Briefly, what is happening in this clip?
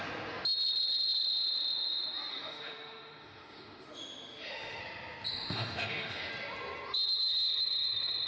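Indoor youth football game in a sports hall: the ball being kicked and bouncing on the wooden floor, with players shouting, all echoing in the hall.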